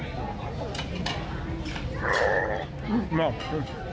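Restaurant dining-room background with low voices and a few faint clinks of dishes, broken about halfway through by one short, harsh sound, the loudest thing heard.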